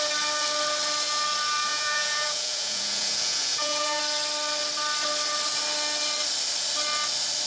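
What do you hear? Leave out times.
CNC router spindle running while its bit carves wood: a steady high-pitched hiss.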